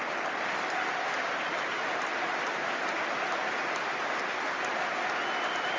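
A full football stadium crowd applauding steadily: a minute's applause given as a tribute.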